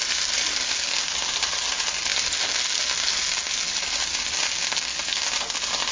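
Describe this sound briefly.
Potstickers frying in a skillet: a steady sizzle with fine crackling that eases off slowly.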